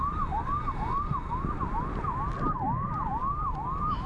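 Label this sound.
siren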